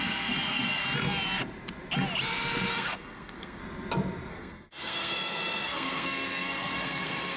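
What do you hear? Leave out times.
Cordless drill boring through steel plate with a step bit, its motor whining in three runs.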